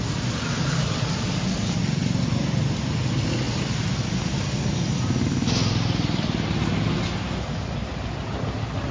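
Street traffic on a wet road: motorcycles and cars in a jam passing close by, with a steady engine rumble and tyre noise. About six seconds in, the sound changes abruptly to a quieter, duller background.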